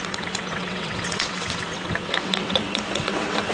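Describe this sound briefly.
Scattered light clicks and taps of hands handling parts on top of an engine.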